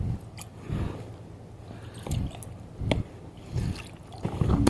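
Irregular small splashes and dribbles of water as a hand moves a brown trout about in a landing net sitting in the shallows, with a few sharp clicks in between.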